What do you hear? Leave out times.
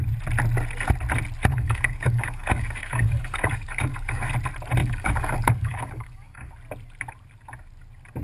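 Water splashing and sloshing against a kayak hull as it is paddled along, picked up muffled by a GoPro in its waterproof housing.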